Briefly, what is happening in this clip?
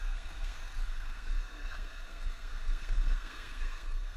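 Motorcycle riding slowly along a street: the engine running under a loud, uneven low rumble that rises and falls.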